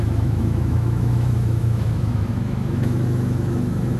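Small engine of a track-guided amusement-park race car running at a steady pace as the car travels along its track, heard from the driver's seat as a continuous low hum.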